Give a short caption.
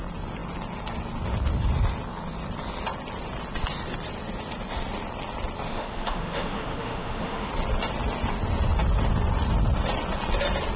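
Wind noise buffeting the microphone, with tyre and handling rumble, while riding a Stingray bicycle along a paved street.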